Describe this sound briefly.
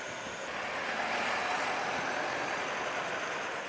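A road vehicle passing close by.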